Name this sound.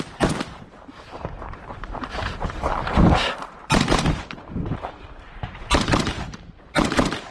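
rifle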